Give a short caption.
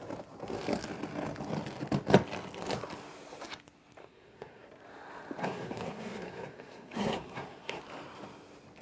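Packing tape and cardboard on a shipping box being cut and torn open: irregular tearing and scraping.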